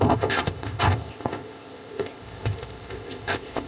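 Scattered light clicks and knocks from hands handling thin wires, a soldering iron and the plastic torch housing on a table, the loudest about a second in.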